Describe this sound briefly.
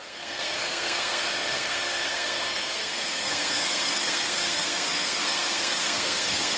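Hand-held hot-air plastic welding gun blowing, a steady hiss, while the plastic sheets of the joint are tacked together.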